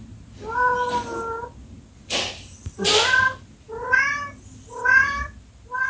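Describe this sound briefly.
Cat meows, repeated.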